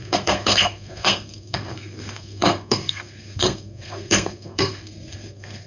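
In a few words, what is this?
spoon and bowl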